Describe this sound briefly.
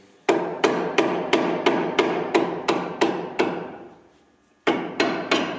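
Hammer blows on the steel track tension adjuster assembly of a WWII Flakpanzer hull, being knocked loose for removal.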